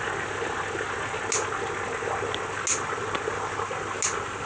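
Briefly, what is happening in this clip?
Scissors snipping through plant stems.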